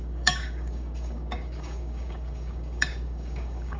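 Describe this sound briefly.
Metal spoon clinking against a ceramic plate while eating, with about half a dozen sharp clinks spread through and some chewing, over a steady low hum.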